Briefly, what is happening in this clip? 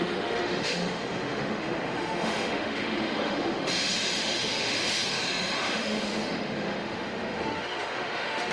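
Double-stack intermodal container train rolling past close by: the steady rolling noise of the freight cars' wheels on the rails.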